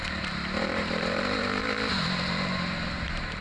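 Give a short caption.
Motocross bike engine heard from a camera on the bike, revving hard and easing off again and again as it is ridden round the track. Scattered sharp knocks and clatter run through it.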